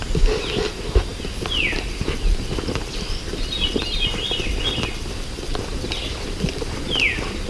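Footsteps crunching and scuffing along a dirt path, while songbirds call with a few short downward-sliding whistles and a burst of fast chattering trills.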